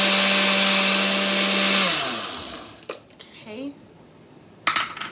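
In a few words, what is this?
blender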